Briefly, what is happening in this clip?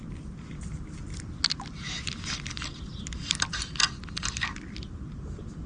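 Spinning reel on a light LRF rod being cranked and handled, its gears and line giving a crunchy whirr in short spells.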